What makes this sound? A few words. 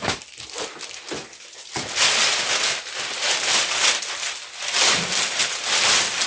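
plastic packaging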